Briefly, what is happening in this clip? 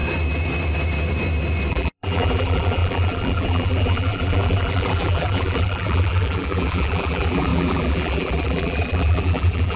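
EMD WDP4D diesel-electric locomotive's 16-cylinder two-stroke engine running with a deep steady drone and a high steady whine.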